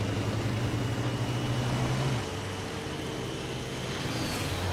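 Vehicle engines running at speed in a chase, a deep steady drone that drops in level about two and a half seconds in, with a faint high whine above it.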